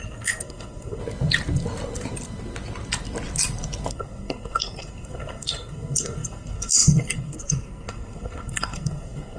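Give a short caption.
Close-miked eating sounds of amala, soup and meat eaten by hand: wet chewing, lip smacks and finger-licking, heard as an irregular run of short sharp clicks and smacks with brief pauses.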